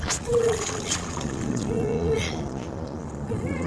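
Pool water splashing and lapping as a child swims, with two short hummed notes.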